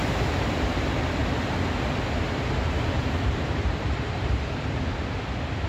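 Departing passenger train's carriages rolling away along the platform track: a steady running noise that eases off a little as the last carriage leaves.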